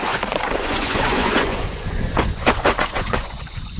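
Water sloshing and splashing as a plastic basket of live blue crabs is dunked and rinsed in ditch water. The water washes steadily at first, then a few sharp splashes or knocks come close together from a little past two seconds to about three and a half seconds in.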